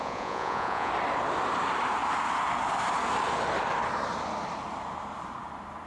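Airbus A330-200's Rolls-Royce Trent 700 turbofan engines at take-off thrust during the take-off roll. The loud jet roar swells to a peak about two and a half to three and a half seconds in, then fades.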